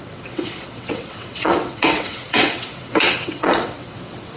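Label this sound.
spatula stirring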